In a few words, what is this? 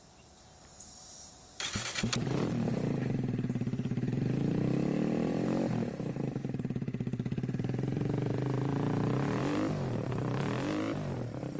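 motorcycle exhaust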